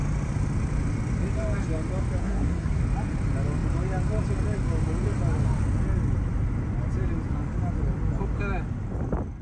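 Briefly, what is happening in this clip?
Steady rumble of a car driving on a road, heard from inside the vehicle, with voices faintly in the background.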